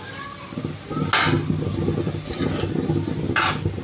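Metal spatula stirring soaked sabudana (tapioca pearls) in an aluminium kadai, with two short, sharp scrapes of the spatula against the pan, about a second and a half and three and a half seconds in.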